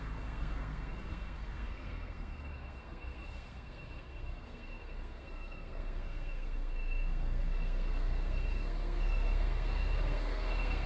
鹽埕區光明里, Kaoshiung City - soundwalk
In the morning, Walking in the streets, Traffic Sound
Kaohsiung City, Taiwan, 14 May 2014, 06:46